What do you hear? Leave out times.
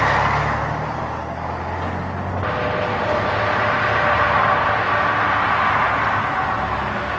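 Diesel engine of a MAN 19.361 truck running with a low, steady hum.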